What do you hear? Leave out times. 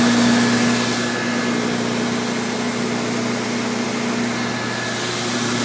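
Table-mounted router running steadily, with louder stretches as its bit cuts the coped end of a wooden door rail held in a coping sled.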